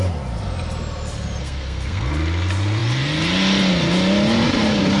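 Off-road 4x4's engine revving under load. The engine note drops to a low hum just after the start, climbs steeply from about two seconds in, then swings up and down several times.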